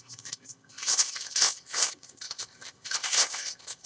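Hockey card pack wrapper crinkling and tearing as it is pulled open by hand, in a run of crackly bursts that are loudest about a second, two seconds and three and a half seconds in.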